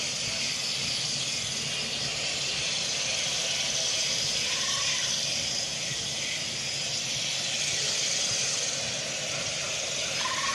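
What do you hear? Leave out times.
Outdoor walking ambience: a steady hiss throughout.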